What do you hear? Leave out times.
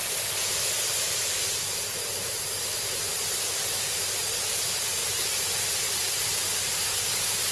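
Tat Ton waterfall cascading over sandstone ledges into a pool: a steady rush of falling water with the flow not yet high, early in the season.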